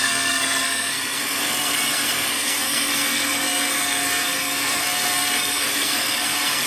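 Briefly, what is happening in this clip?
Electric meat grinder running steadily as it minces pork neck and onion, a continuous motor hum whose pitch shifts slightly a couple of times as the load changes.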